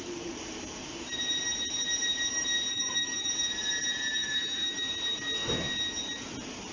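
Thameslink Class 700 electric train at the platform closing its doors: a steady high tone with overtones sounds for about five seconds, and the doors shut with a thud about five and a half seconds in.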